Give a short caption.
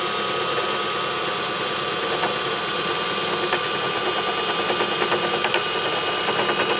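Scroll saw running steadily with its blade cutting through a sheet of lead.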